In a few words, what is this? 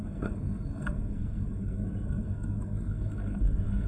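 screw terminal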